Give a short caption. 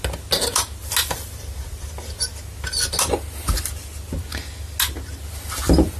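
Scattered light clicks and taps as a small circuit board, a solder spool and a soldering tool are handled on a wooden workbench while a diode is being desoldered, over a faint steady low hum.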